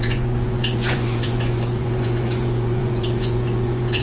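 Steady low electrical hum with faint scattered ticks and rustles as a Secretlab Omega gaming chair swivels around with someone seated in it.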